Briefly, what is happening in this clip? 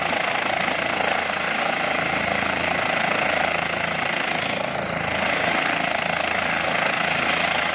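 Light helicopter running on the pad with its rotor turning.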